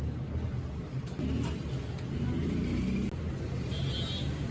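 Steady low rumble of a running engine, briefly cut off a little over three seconds in.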